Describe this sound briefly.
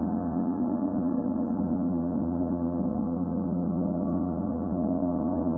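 Large symphonic gong played continuously with padded mallets, its strokes blending into a dense, steady wash of many overlapping tones that never dies away.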